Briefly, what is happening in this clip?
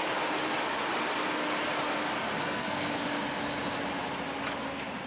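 Diesel farm machinery at work in a corn field: a tractor engine pulling a loaded silage wagon away, its tone drifting slowly lower, over the steady running of a Claas Jaguar 970 forage harvester chopping corn silage.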